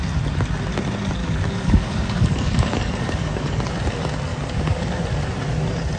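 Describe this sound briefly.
Steady rain on wet pavement with city traffic.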